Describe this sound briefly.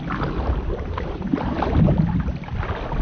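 Water lapping and splashing with wind buffeting the microphone, in irregular surges and low knocks.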